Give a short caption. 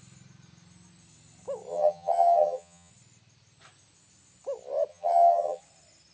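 Spotted dove (tekukur) cooing.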